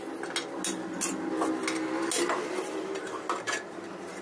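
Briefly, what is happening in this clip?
Irregular sharp clinks, taps and scrapes of hand tools against ceramic floor tiles during tile setting, some in quick clusters.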